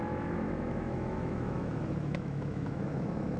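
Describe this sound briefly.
Yamaha R25's 250 cc parallel-twin engine accelerating hard through the gears. Its pitch climbs several times and drops at each upshift, over steady wind rush.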